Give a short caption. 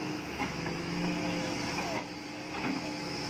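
Hitachi hydraulic excavator running as it works its boom and bucket in the soil, a steady engine note with a held tone over it and a few faint knocks.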